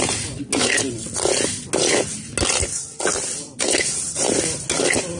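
A spatula stirring and scraping dry rice grains around a hot pan, in repeated scraping strokes about one every two-thirds of a second, as the rice toasts to a golden, fragrant stage.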